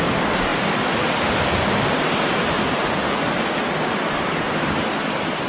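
Steady rushing of sea surf washing on the beach, an even continuous noise with no single wave standing out.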